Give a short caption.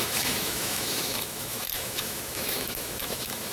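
Hand-work on a cast iron casting: scattered clicks and knocks from handling the part, with short scratchy strokes of a felt-tip marker drawn along a crack on the rough iron surface.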